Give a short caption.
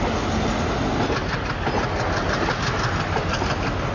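A pair of WDM-3A ALCO diesel-electric locomotives running together under power, their engines chugging steadily over the noise of the train on the rails.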